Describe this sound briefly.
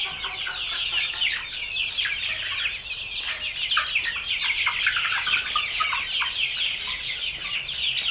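A large flock of young Nati cross chickens calling together.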